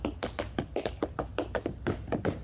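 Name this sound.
tap shoes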